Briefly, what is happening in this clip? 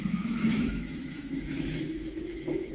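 Water running into a cooking pot. The filling sound rises steadily in pitch as the pot fills.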